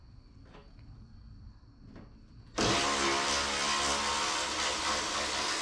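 Cordless power tool motor running in one loud burst of about three and a half seconds. It starts suddenly about two and a half seconds in and cuts off abruptly, with a steady whine.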